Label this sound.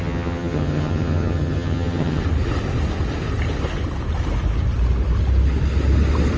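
ocean waves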